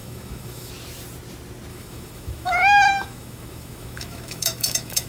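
A hungry orange tabby kitten meows once, a short call a little over halfway through. Near the end come a few quick clicks as it eats from its bowl.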